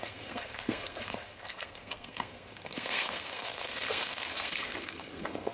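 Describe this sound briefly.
Wolf gnawing and crunching on a deer spine and ribs: a string of sharp bone cracks and clicks, with splashing and trickling water as it works the carcass in a shallow stream.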